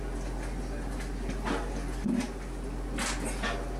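A new metal drum spider being pressed by hand onto a stainless-steel washing-machine drum: short rubbing and handling knocks of metal on metal, with one sharp snap a little over two seconds in as an arm clips into its screw-hole recess on the drum.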